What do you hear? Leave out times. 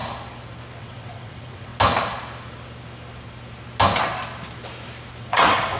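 Rebuilt parallel linkage arms of a John Deere planter row unit knocking metal on metal as the unit is lifted and let down by hand.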